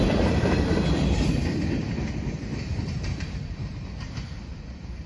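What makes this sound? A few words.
freight train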